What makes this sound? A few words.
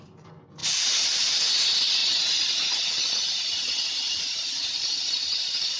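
pressure cooker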